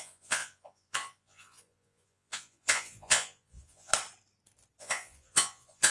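Metal spoon mixing gram-flour batter in a glass bowl: short scraping, clinking strokes against the glass, about ten of them at an uneven pace, as dry flour and water are worked into a thick batter.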